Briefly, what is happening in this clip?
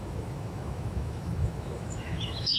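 Wild birds calling outdoors.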